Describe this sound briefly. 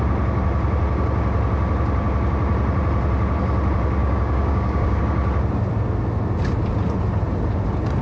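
Inside a big truck's cab at highway speed: a steady low engine drone with road and tyre noise.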